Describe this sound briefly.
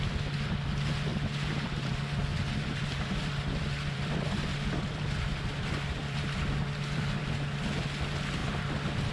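Boat motor running steadily under way, a constant low hum with wind buffeting the microphone.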